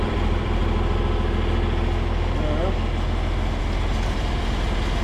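John Deere 4020 tractor engine idling with a steady low rumble.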